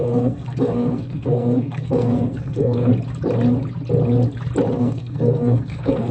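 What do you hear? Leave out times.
Consul 16 kg top-loading washing machine.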